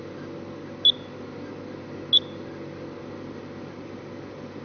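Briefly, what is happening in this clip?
Tokheim outdoor payment terminal: a few clicks as a card goes into the reader.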